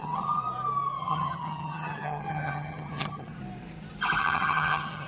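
Police car siren giving one wail that rises quickly and then falls slowly. About a second and a half later comes a short, harsh horn blast.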